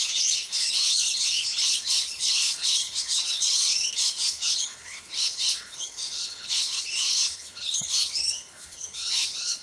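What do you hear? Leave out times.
Birds squawking and chattering loudly in a busy, continuous jumble of shrill calls.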